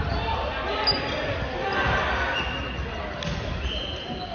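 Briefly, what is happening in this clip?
A volleyball being struck and bouncing on a hardwood court in a large, echoing sports hall: a scatter of sharp ball impacts amid players calling out.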